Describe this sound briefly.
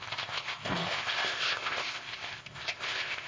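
Food packaging crinkling and rustling as it is handled, with scattered small crackles, over a faint steady low hum.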